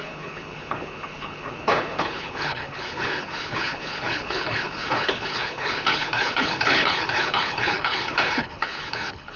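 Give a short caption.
Diamond sharpening stone rubbed back and forth along the steel bevel of an axe clamped in a grinding jig, a continuous run of rasping strokes. It is polishing and smoothing the bevel, which is coming up quite smooth.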